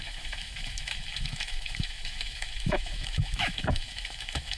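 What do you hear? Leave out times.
Underwater ambience picked up by a camera in its housing: a low muffled rumble and hiss with scattered sharp clicks and knocks.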